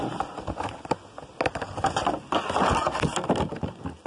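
Scattered clicks, taps and light rustling as a boxed toy's cardboard and plastic packaging is handled, with sharper clicks about one and a half and three seconds in.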